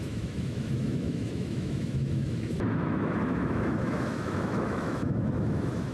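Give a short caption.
Heavy rain falling during a thunderstorm, with thunder rumbling low and steady throughout.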